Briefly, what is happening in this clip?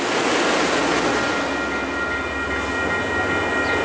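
MBTA commuter train.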